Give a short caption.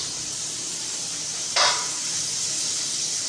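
Food sizzling steadily in a frying pan, under scattered clicks and knocks of metal tongs and a wooden spoon against stainless steel pans and a pot as the food is turned and stirred.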